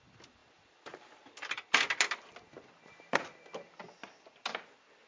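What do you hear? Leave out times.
A door being opened and handled.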